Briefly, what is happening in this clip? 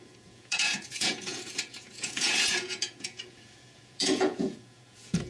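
A large screwdriver prying a large-diameter steel snap ring out of its groove in an aluminium Ford E4OD transmission case: irregular metallic scrapes and clinks of metal on metal.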